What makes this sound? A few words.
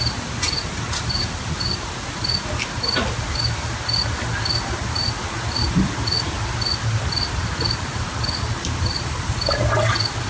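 sprinkler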